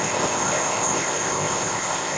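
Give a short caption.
Large vertical band saw running steadily with a constant high tone while logs are sawn on its table.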